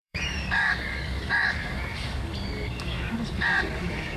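After a second of silence, crows caw four times, short harsh calls spaced irregularly over a steady low outdoor background, with a few faint chirps of smaller birds.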